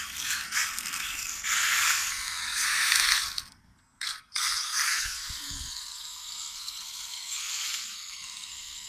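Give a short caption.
RC drift car's electric motor and gears whining, rising and falling in pitch with repeated bursts of throttle, with the tyres scrubbing on rough asphalt.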